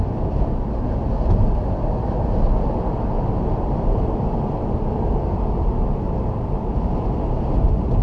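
Steady road and engine noise inside a Toyota Auris's cabin at motorway speed: a low, even rumble of tyres and engine.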